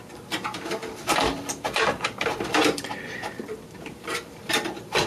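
Hands handling cables and parts inside a desktop PC case: irregular clicks, taps and light rustling of plastic and metal, the sharpest clicks about a second and a half and one and a half seconds in.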